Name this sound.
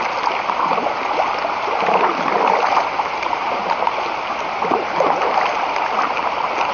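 kayak paddling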